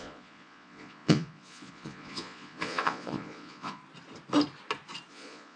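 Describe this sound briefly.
Irregular handling knocks and scrapes as a power-supply circuit board is test-fitted into its sheet-metal case.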